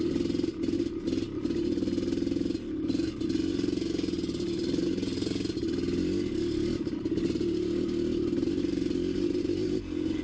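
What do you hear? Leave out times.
Maico 700 big-bore two-stroke single-cylinder dirt bike engine running under load while riding a trail.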